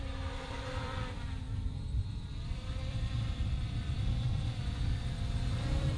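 A small sport quadcopter's electric motors and propellers whine steadily over a low rumble, their pitch drifting with throttle and stepping up near the end. The copter sounds noisier than usual.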